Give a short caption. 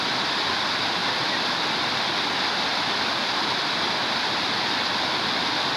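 Small waterfall cascading down a smooth rock face into shallow pools.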